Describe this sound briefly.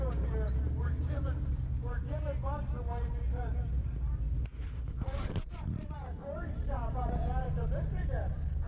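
People talking, over a steady low rumble.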